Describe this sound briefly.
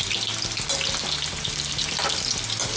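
Batter-coated chicken pieces deep-frying in hot oil in a kadhai on low heat: a steady, dense crackle of sizzling and tiny pops. A few sharp clicks from a slotted spoon knocking against the pan as the pieces are moved.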